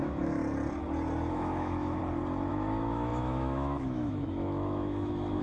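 Dirt bike engine pulling hard at speed, its pitch climbing for about two seconds, then dropping sharply about three and a half seconds in and picking up again. It is heard from on the bike, with wind rumble on the microphone.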